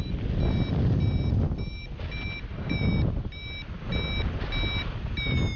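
Paragliding variometer beeping its climb tone, short steady-pitched beeps about two to three a second, the sign that the glider is rising in a thermal. Wind noise on the microphone rushes underneath in gusts.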